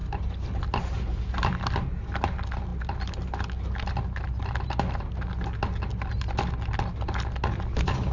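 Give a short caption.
Pigeons pecking mixed seed from a plastic feeder, making many quick irregular clicks and ticks.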